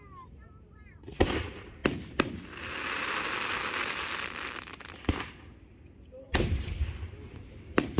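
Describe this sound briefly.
Fireworks display.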